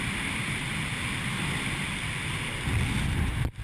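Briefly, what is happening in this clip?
Wind buffeting the microphone of a camera under an open parachute canopy during the descent.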